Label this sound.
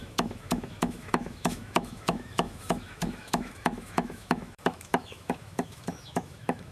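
knife chopping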